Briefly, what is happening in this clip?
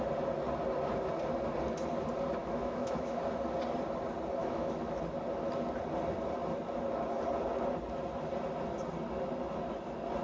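Airbus A319 cabin noise during a slow taxi: the steady hum of the jet engines at low thrust, with a few constant tones running through it, heard inside the cabin.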